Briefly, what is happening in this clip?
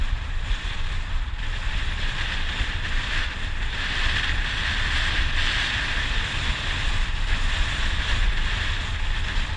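Wind buffeting the microphone of a bicycle speeding downhill, with a steady rush of air and tyre noise.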